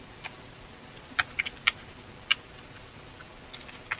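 A few faint computer keyboard keystrokes, about six scattered clicks, over near silence.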